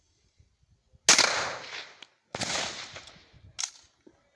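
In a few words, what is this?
gunshot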